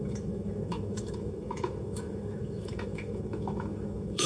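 Plastic spoon stirring warm water in a glass measuring cup, with faint scattered clicks against the glass and a quick run of louder clinks near the end.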